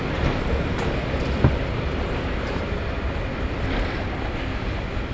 Ascolto il tuo cuore, città. I listen to your heart, city. Several chapters **SCROLL DOWN FOR ALL RECORDINGS** - Round Noon bells on Sunday in the time of COVID19 Soundwalk
"Round Noon bells on Sunday in the time of COVID19" Soundwalk
Chapter XVIII of Ascolto il tuo cuore, città. I listen to your heart, city
Sunday, March 22th 2020. San Salvario district Turin, walking to Corso Vittorio Emanuele II and back, twelve days after emergency disposition due to the epidemic of COVID19.
Start at 11:45 p.m. end at 12:20p.m. duration of recording 35'30''
The entire path is associated with a synchronized GPS track recorded in the (kmz, kml, gpx) files downloadable here:
Piemonte, Italia, 22 March 2020